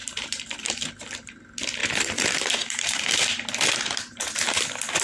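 Plastic packet of spring roll wrappers crinkling as it is handled, with a short pause about one and a half seconds in.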